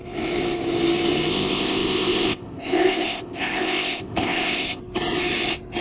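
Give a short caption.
Gouge cutting rough-sawn walnut on a square bowl blank spinning on a Powermatic lathe: repeated hissing cuts broken by short pauses as the tool is lifted and repositioned, over a steady hum from the lathe.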